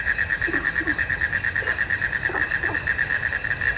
Ecological pool, Frogs chirping
Zoom H2n MS+XY
Nantou County, Puli Township, 桃米巷16號, 17 May, 20:42